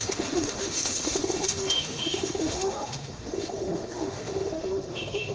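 Domestic high-flyer pigeons cooing, several calls overlapping without a break, with a few sharp knocks.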